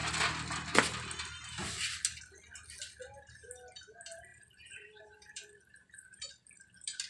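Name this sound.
oil draining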